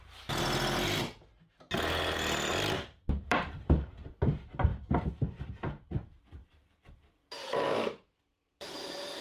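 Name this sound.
cordless drill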